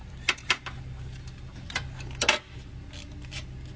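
Light metallic clicks and clinks of hardware being handled by hand at the A/C compressor's mounting stud and wiring-harness bracket. There are two sharp clicks about half a second in, a louder clink around two and a half seconds and fainter ticks after, over a steady low hum.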